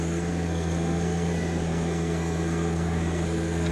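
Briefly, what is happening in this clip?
John Deere 1025R compact tractor's three-cylinder diesel engine running steadily at a high, even speed.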